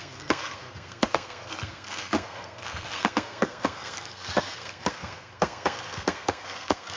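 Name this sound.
fireworks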